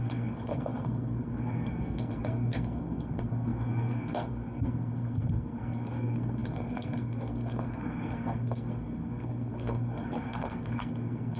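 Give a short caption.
Hands opening a mailed package, with irregular clicks, taps and crinkling of paper and plastic packaging.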